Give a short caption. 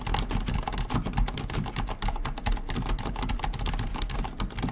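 Continuous fast typing on a Filco Majestouch Convertible 2 tenkeyless mechanical keyboard with Cherry MX Silent Red switches and ABS keycaps.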